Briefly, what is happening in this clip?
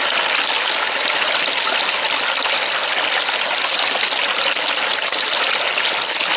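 Shallow taiga river running fast over stones: a steady babble and rush of water.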